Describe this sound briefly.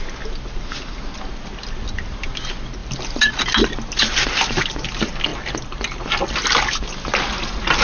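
Water trickling and sloshing in the wet muck of a flooded privy pit as bottles are worked out of it, broken by a few sharp clicks.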